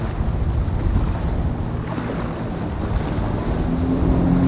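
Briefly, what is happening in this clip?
Center-console boat's outboard engines running at speed, a steady drone under rushing water and wind on the microphone.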